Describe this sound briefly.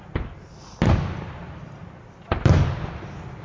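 Aerial firework shells bursting overhead.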